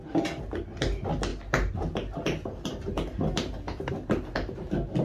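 Long wooden paddle beating and scraping thick barfi paste (cooked khoya with sugar) against an iron karahi, in quick repeated knocks and scrapes about three a second. This is the beating stage that cools the cooked mixture so it sets.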